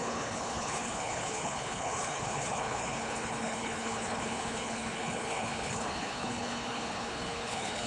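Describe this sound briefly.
Stellar 7621 hydraulic crane working as its boom is raised.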